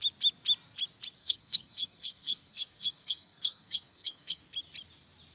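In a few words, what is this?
songbird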